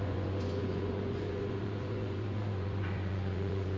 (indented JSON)
{
  "title": "Berlin, Hamburger Bhf, exhibition - berlin, hamburger bhf, exhibition",
  "date": "2012-02-07 15:31:00",
  "description": "Inside the right wing of the exhibition building on the first floor. The sound of the Ikeda exhibition db and visitors walking around - here the black room.\nsoundmap d - social ambiences, art places and topographic field recordings",
  "latitude": "52.53",
  "longitude": "13.37",
  "altitude": "38",
  "timezone": "Europe/Berlin"
}